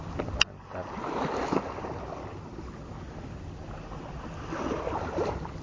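Steady wind noise on the microphone with small waves at the water's edge. A sharp click comes about half a second in, after which the noise drops and slowly builds again.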